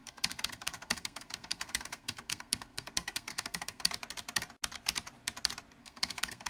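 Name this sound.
keyboard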